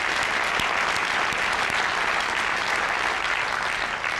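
Large seated audience applauding, the clapping fading away near the end.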